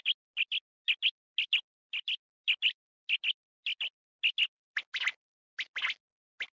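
Common quail (batair) calling: a steady run of short, high paired notes, about two pairs a second, spacing out a little toward the end.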